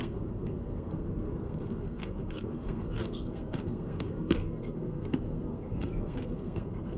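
Fillet knife cutting into a rock bass behind the gills, its blade catching on the scales and skin: faint scattered crackles and clicks, a few sharper ones around the middle, over a low steady hum.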